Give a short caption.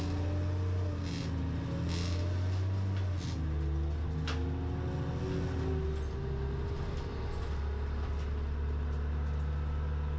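New Flyer D40LFR diesel transit bus heard from inside the cabin, its engine pulling under load.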